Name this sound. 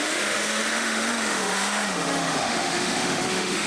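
truck engine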